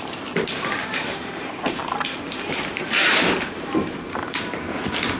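Rustling and crinkling of gift packaging with small knocks and clicks as a toddler rummages in a Christmas stocking and gift bag, one louder crinkle about three seconds in.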